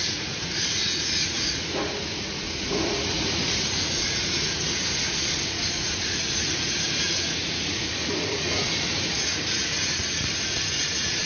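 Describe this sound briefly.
Handheld angle grinder grinding down weld joints on square steel tubing: a continuous high, hissing grind of the disc on steel that eases off briefly a few times as the pressure on the disc changes.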